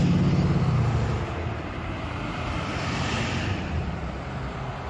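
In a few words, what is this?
tow truck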